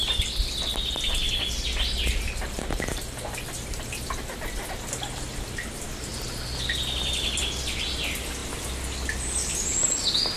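A songbird singing: two phrases about seven seconds apart, each a high note followed by a fast, falling trill, with a few more high notes near the end. A low, steady rumble lies underneath.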